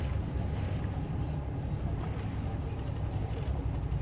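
Steady low rumble of wind buffeting the microphone out on open water.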